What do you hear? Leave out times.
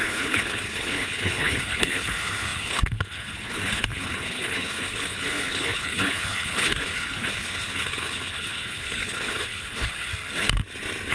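Motocross dirt bike engine being ridden hard, revving up and falling back again and again through the gears, with wind rushing over the microphone and frequent sharp knocks from the bumps.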